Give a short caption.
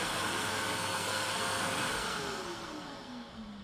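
Hegner scroll saw cutting a bevel in thin wood with a dust extractor running through its hose.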